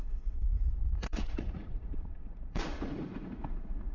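6-inch aerial firework shell (Red Apple Calavera 'sugar skull' shell) going off: two sharp bangs about a second and a half apart, the second followed by a long rolling echo.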